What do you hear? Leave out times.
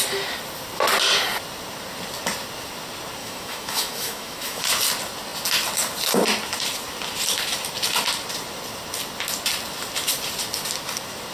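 Paper masking tape being torn off the roll and pressed down by hand: scattered short crackling rips and rustles.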